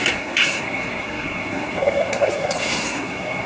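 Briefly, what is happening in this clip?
Knife cutting soft khaman dhokla on a steel plate: a few light clicks and scrapes of the blade against the metal.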